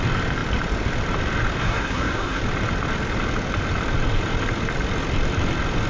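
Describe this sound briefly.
Fat bike rolling along a dirt trail: the tyres run over the ground with a steady whirring hum and some rumble, and the bike rattles over bumps with a few sharp knocks.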